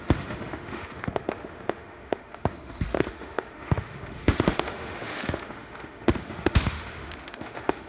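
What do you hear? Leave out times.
Fireworks going off: an unbroken run of irregular bangs and pops, some much louder than the rest, with many smaller pops between them.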